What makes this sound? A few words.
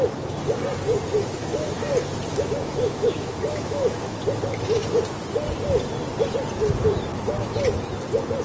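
dove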